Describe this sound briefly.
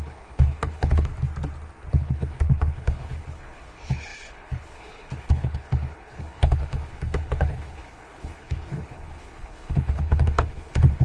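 Typing on a computer keyboard: irregular runs of key clicks and dull thuds, with short pauses between the runs.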